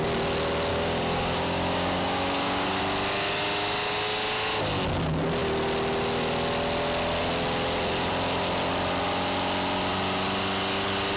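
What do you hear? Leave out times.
Birkin S3's engine pulling hard under full throttle.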